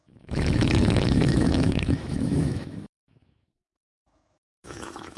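A person sipping a drink with a long, loud slurp lasting about two and a half seconds, then a second, shorter and quieter sip near the end.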